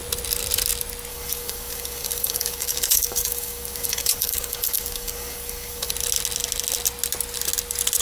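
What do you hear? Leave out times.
Scattered small clicks and light rattles of wires and plastic header connectors being handled and moved about inside an opened CDJ-1000 MK3.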